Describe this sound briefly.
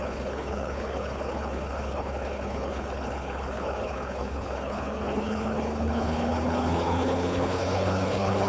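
Triumph Explorer motorcycle engine running steadily under a rush of riding wind.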